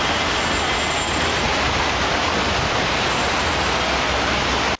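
Steady city street noise, a constant roar of traffic with no distinct events, briefly cutting out for an instant near the end.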